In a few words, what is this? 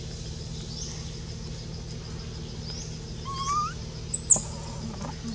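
macaque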